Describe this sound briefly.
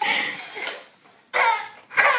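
Baby laughing heartily in two long bouts with a short pause between, and a man's laughter joining in.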